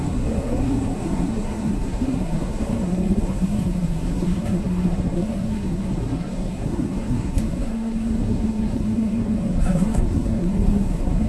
recorded june 16, 2008. - project: "hasenbrot - a private sound diary"